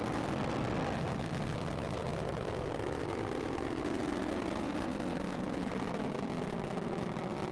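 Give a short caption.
Dnepr rocket's engines running during ascent.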